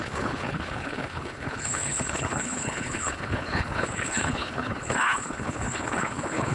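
Street noise of a Mitsubishi Canter light truck rolling slowly past, its engine and tyres running under people's voices, with a thin high whine that comes and goes and a brief rising call about four and a half seconds in.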